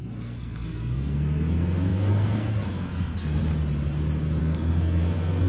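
Minibus Evotech four-cylinder petrol engine pulling away and accelerating, heard from inside the cabin; the low drone grows louder about a second in.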